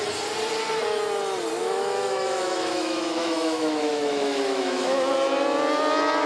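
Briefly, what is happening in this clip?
Kawasaki inline-four sport bikes on track, several engines overlapping, each pitch climbing and dropping as the riders accelerate, shift and brake.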